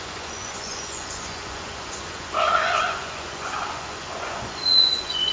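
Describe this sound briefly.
Common ravens calling in scattered bursts.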